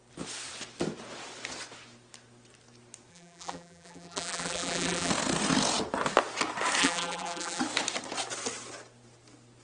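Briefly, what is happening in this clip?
A cardboard shipping box being opened.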